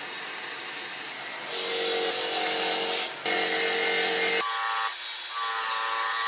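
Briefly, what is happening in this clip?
Sealey 200 mm bench grinder running, its wire wheel brushing grime and rust off steel heater control cable ends. It comes in several short stretches that change abruptly.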